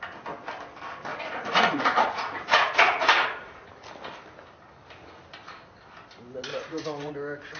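Metal parts and hand tools clanking and rattling as they are handled, the clatter loudest about one and a half to three seconds in. Near the end, a short wordless voice sound lasting about a second.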